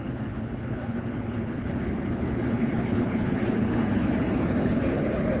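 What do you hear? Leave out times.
Passenger train headed by a diesel locomotive rumbling past.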